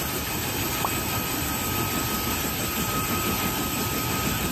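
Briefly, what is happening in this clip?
Steady turbine noise of a Chinook helicopter on the ground, with a constant high whine over a loud rushing hiss.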